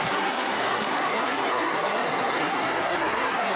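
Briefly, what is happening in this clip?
The River Tyne in spate after heavy rain, its brown floodwater rushing over shallows and round a shingle island. It makes a steady, even rush of water.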